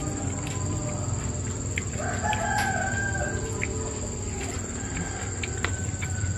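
A rooster crowing once, starting about one and a half seconds in and lasting under two seconds, among scattered soft clicks and taps from eating by hand off a plate.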